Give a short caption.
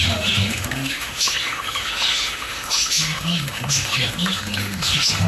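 Budgies chirping in short, repeated high calls over the steady trickle of a small tabletop fountain's water splashing into its bowl.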